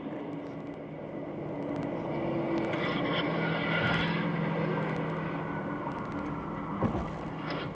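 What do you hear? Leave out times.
Car driving on the highway, heard from inside the cabin.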